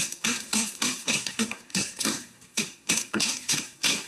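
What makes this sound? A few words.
frost scraping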